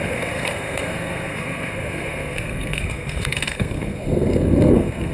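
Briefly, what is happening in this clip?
Wind buffeting the microphone of a bike-mounted camera while riding along a street, with a few sharp clicks from the bike.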